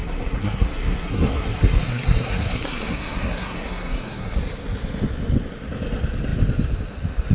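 Wind buffeting the microphone: a gusty, uneven low rumble.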